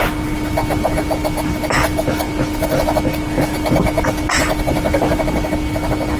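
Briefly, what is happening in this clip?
A metal-nibbed ink pen scratches short hatching strokes on paper, in irregular bursts with a few sharper ticks. A faint steady hum runs underneath.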